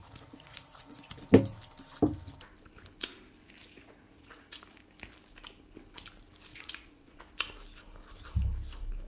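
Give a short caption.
Close-miked eating sounds: chewing and lip-smacking on mutton curry and rice eaten by hand, with irregular wet clicks, squelches and low thumps as meat is bitten off the leg bone and rice is mixed on the plate.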